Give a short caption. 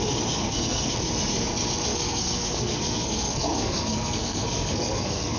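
Micromouse maze robot running through the maze: a steady, scratchy hiss from its small drive motors and wheels.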